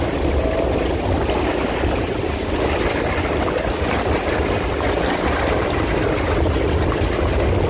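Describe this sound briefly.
Steady rushing of moving water with a low rumble underneath, unbroken and without distinct events.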